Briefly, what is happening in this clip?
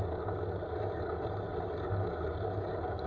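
Steady wind rush and tyre noise from a road bike rolling along a paved street, picked up by a handlebar-mounted camera's microphone.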